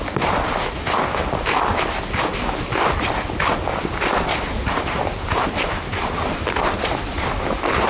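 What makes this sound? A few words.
footsteps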